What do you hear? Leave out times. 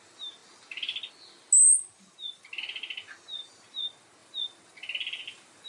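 Small songbirds calling.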